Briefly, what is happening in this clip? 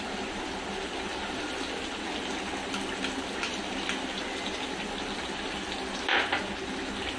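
Mutton curry cooking in a metal pan on a gas stove: a steady hiss.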